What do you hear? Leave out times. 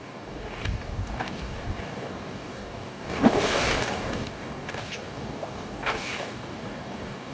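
Water splashing in irregular bursts as a hooked fish fights on the line close to someone wading waist-deep, over a steady background hiss.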